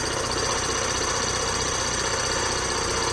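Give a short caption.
Small hot-air Stirling engine model running fast and steadily on the heat of a methylated-spirit burner, with its flywheel on a ball bearing: an even, unbroken mechanical running sound of the pistons, connecting rods and flywheel.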